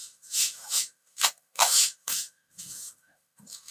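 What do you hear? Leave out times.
Thin kite covering sheet crinkling and rustling as hands fold and press its edge over the kite's bamboo-and-line frame.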